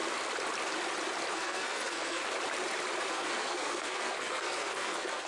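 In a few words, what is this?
stream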